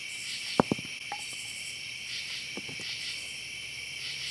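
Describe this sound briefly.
Sharp wooden knocks in small clusters of three to five: a stick used as a baton striking the spine of a knife to split a piece of wood. Underneath, insects chirp steadily in a high, pulsing drone.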